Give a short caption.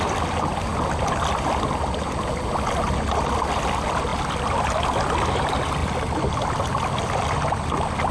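Steady wind and water noise around a small fishing boat on a lake.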